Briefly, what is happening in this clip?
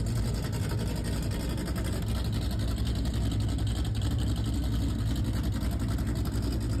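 Chevrolet Chevelle SS's V8 engine idling, loud and steady, with a deep, rapid, even pulse.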